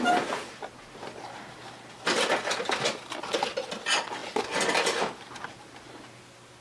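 Knives and leather sheaths being handled: a run of sharp clicks and light scrapes between about two and five seconds in, as a wood-handled blade is worked into and around its sheath.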